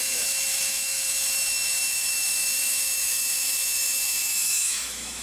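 Cordless drill motor running steadily at full speed with a high whine, its bit rubbing as it widens the hole in a small part held in pliers. The rubbing hiss eases about four and a half seconds in while the motor keeps running.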